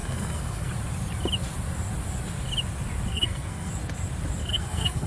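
A bird giving a short high chirp several times, often two in quick succession, over a steady low rumble.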